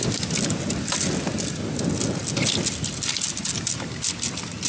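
Climbing perch being shaken out of a bamboo fish trap into a plastic basin: scattered, irregular clicks and taps of the bamboo slats and fish flapping against the plastic, over a steady low background rumble.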